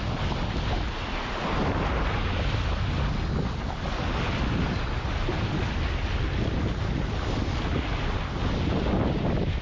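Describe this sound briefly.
Wind buffeting the microphone in a steady loud rumble, over water rushing and splashing along the hull of a Laser dinghy sailing at speed.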